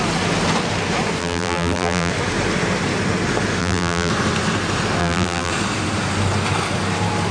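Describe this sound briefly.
Steady rush of wind and waves over open water, with a low, steady engine hum underneath.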